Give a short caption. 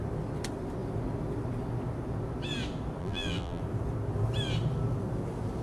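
A bird calling.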